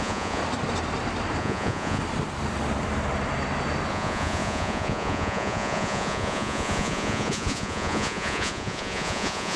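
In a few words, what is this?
train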